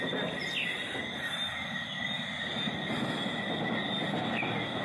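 Night chorus of frogs and insects: a steady high-pitched ringing with short rising chirps every second or two, over a low background rumble.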